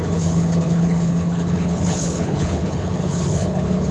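Belkommunmash BKM-32102 trolleybus running, heard from inside the passenger cabin: a steady electric hum with road and body noise, the hum rising slightly in pitch as it gathers speed.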